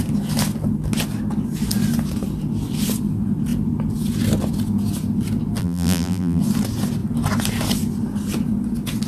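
Paper envelopes and card being handled and shuffled on a tabletop: scattered soft rustles and light taps over a steady low hum.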